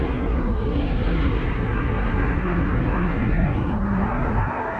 Sound effects > Natural elements and explosions
Bomb a FX
At first it sounds like an explosion but then it turns into a fantasy sound. Al comienzo parece una explosión pero luego se transforma en un sonido de fantasía.
blast, bomb, bomba, explosion, fantasy